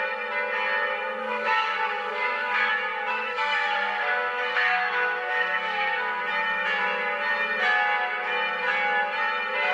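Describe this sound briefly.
Eight swinging church bells ringing together, a peal tuned F-sharp, A, C-sharp, E, F-sharp, G-sharp, A and B. Their strikes overlap in a steady, unbroken ringing, with the two deepest bells humming underneath.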